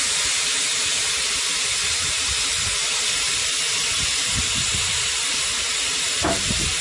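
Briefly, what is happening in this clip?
Steam hissing steadily from standing steam locomotive 23 1097.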